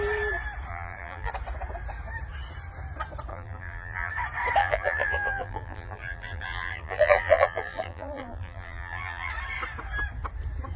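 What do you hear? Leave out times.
Many roosters crowing over and after one another, with clucking in between.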